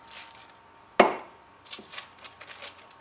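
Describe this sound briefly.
Wooden rolling pin working a dry pie crust between two sheets of wax paper: the paper crinkles and rustles throughout, with about nine sharp wooden knocks from the pin spread unevenly through it.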